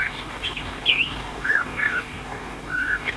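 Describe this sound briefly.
Birdsong.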